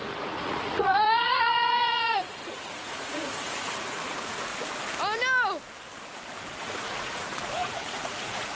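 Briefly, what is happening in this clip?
Shallow creek water rushing steadily over a sloping rock slide, with splashing as an inflatable sled rides down it. A voice calls out several times in long, drawn-out cries over the water.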